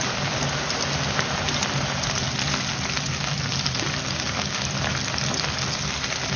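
Breaded chicken breast skewers deep-frying in hot oil: a steady sizzle dotted with many fine crackling pops.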